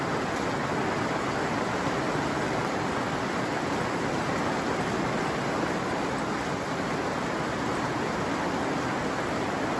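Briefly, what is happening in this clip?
Heavy hailstorm: a dense, steady hiss of hailstones about the size of marbles falling thick and fast together with rain.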